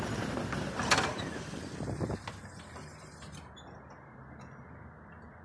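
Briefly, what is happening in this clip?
Konstal 105Na tram rolling past at close range, its wheels rumbling and clicking on the rails.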